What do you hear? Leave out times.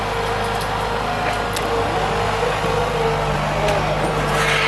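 Forestry harvester's diesel engine running steadily as the machine drives and moves its boom.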